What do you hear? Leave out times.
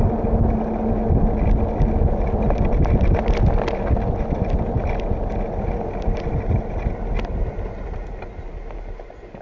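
A bicycle towing a Burley Coho single-wheel trailer rolls along a paved road: tyre noise with rattling knocks and bumps, and wind on the microphone.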